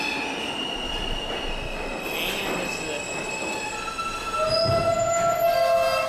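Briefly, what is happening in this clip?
New York City subway train pulling into the station.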